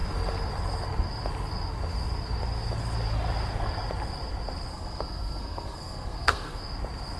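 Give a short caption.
A car engine idling with a steady low rumble.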